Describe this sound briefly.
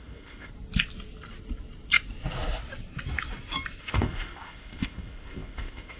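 A person chewing food quietly, with soft mouth sounds and a few short, light clicks scattered through.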